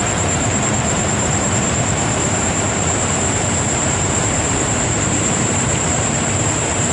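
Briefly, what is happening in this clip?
Steady rush of a forest stream flowing over rocks.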